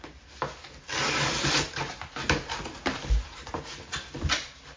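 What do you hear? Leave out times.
Cardboard shipping box being opened and its cardboard packing inserts pulled out: cardboard scraping and rubbing with a few sharp knocks, in several bursts.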